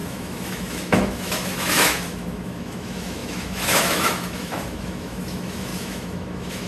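White slot-car track sections being lifted and slid out of a cardboard shipping box: one sharp knock about half a second in, then two scraping, rustling swells around one and a half and three and a half seconds in. A steady low hum sits underneath.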